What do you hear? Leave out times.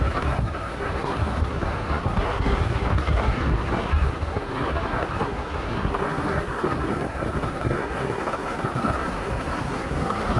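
Skis hissing over snow on a downhill run, with wind buffeting the microphone; the rushing swells and eases but never stops.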